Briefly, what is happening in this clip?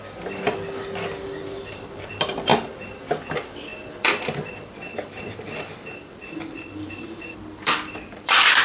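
Irregular clicks, taps and knocks of small hard parts and tools being handled while a blender is taken apart for repair.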